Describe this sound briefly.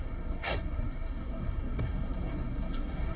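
Car idling, heard from inside the cabin as a steady low rumble.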